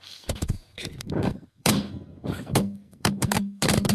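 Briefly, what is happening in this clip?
Handling noise from a handheld camera.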